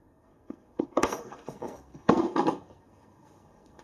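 Steel taps, dies and die holders clinking and rattling in a wooden tool-chest drawer as it is handled and slid shut. There are sharp clatters about a second in and a louder cluster a little past two seconds.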